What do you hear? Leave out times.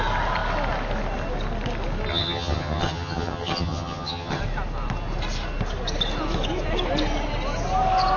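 A basketball bouncing on an outdoor court during a game, heard as many short sharp knocks, with players' voices calling out across the court.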